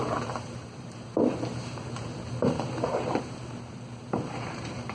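Thick dosa batter being mixed by hand in a plastic bowl: four soft wet squelching strokes, about one every second and a half.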